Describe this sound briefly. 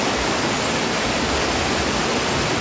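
Steady rush of running water, an even hiss with no distinct splashes.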